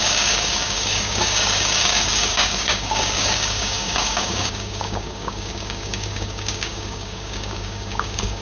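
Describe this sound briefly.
Food sizzling in a frying pan, with scattered light clicks and taps of utensils.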